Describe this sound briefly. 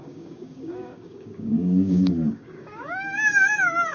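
Newborn German shepherd puppy crying.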